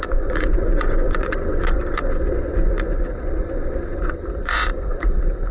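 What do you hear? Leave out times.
Bicycle riding on pavement heard through a bike-mounted SJ4000 action camera: a steady low rumble of wind and tyre noise with frequent rattling clicks throughout.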